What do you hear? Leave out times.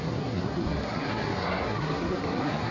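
Steady, deep rushing of a blazing oil well fire being sprayed with water jets.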